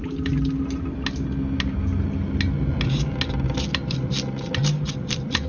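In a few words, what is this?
fish scaling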